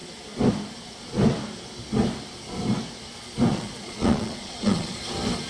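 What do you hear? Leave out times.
Maunsell S15 4-6-0 steam locomotive No. 847 starting away under steam.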